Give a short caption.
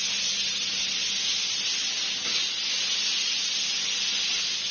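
CNC laser cutting machine cutting sheet metal.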